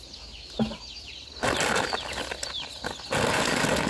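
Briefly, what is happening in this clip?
A faint, steady high drone like insects.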